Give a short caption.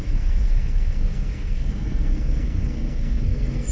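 Inside a car moving slowly through a flooded street: a steady low rumble of engine and tyres in the water, with the traffic around it.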